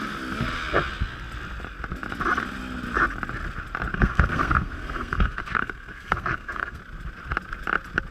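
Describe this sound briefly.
Dirt bike engine running under load, its pitch rising and falling as the throttle is worked along a rough singletrack trail, with frequent knocks and rattles from the bumps and wind on the microphone.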